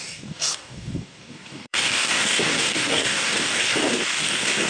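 Chicken stew with peppers sizzling and bubbling in a large wok over a fire: a steady hiss with soft pops that comes in suddenly about two seconds in. Before it, wind on the microphone.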